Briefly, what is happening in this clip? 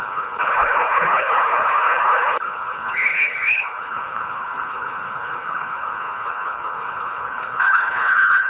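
Dapol Class 52 Western model locomotive's factory sound decoder through its small on-board speaker: a steady diesel idling hum under station effects of passengers boarding and doors being shut.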